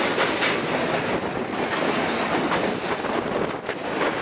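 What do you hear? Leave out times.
Freight train cars rolling past close by.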